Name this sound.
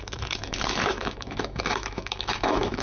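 card wrapper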